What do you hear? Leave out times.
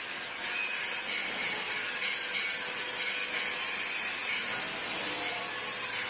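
Steady, loud high-pitched hiss of a power tool working steel in a metal fabrication shop, with a few scattered knocks.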